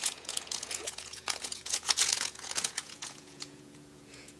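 Foil wrapper of a trading-card pack crinkling and crackling as it is torn open and handled, with the cards then being pulled out. Busy crinkling for about three seconds, then much quieter.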